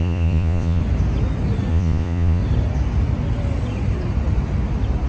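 Outdoor ambience: a steady low rumble with a few faint bird chirps, one short trill about the start.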